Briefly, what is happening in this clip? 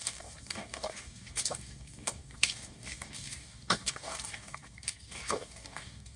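Bare feet wading through deep, soft mangrove mud: irregular wet squelches, sucking pops and slops as each leg is pulled out and set down.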